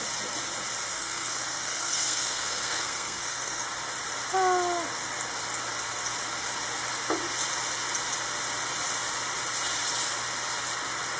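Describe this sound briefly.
Banana slices sizzling in hot coconut oil in a nonstick frying pan, a steady high hiss. A slotted spatula moves the slices apart.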